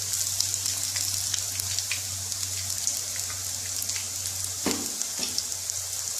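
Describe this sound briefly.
Drumstick-flower pakoras in gram-flour batter deep-frying in hot mustard oil in a kadai: a steady sizzle with many small crackles and pops as more fritters are dropped in.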